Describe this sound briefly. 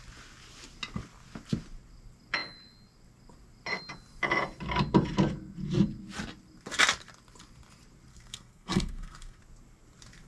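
Heavy truck wheel hub being worked onto the axle spindle: scattered metal clinks, scrapes and knocks.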